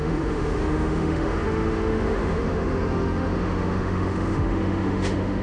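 Motorcycle engine running at a steady cruise while riding on the road, its note holding an even pitch, with road and wind noise around it.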